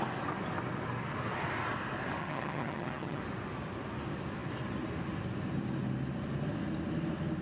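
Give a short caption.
Steady road and traffic noise of a car driving in slow city traffic, with a low engine and tyre hum and a few brief swells as other vehicles pass.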